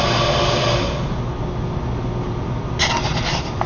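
Steady low machine hum with a hiss that dies away about a second in. Near the end comes a short burst of rubbing and rustling and a small click, handling noise from someone reaching for the camera.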